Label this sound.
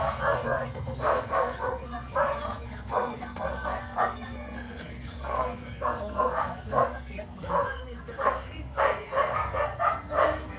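animal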